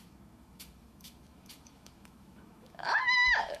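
Several faint, quick spritzes of a perfume atomiser, about half a second apart. About three seconds in, a short high-pitched call rises, holds and drops.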